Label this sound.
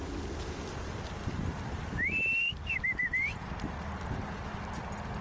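whistling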